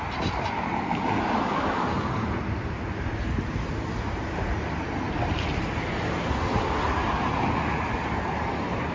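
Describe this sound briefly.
City street traffic: several cars pass close by one after another, over the steady running of a transit bus at the intersection across the road.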